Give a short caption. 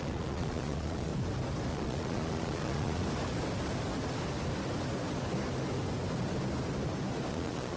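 Loud, steady rush of churning floodwater, an even roar of water with no breaks.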